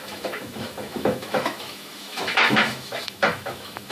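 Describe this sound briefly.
A water heater's casing cover being pushed and knocked into a tight gap in a wooden cupboard: irregular scraping and knocking.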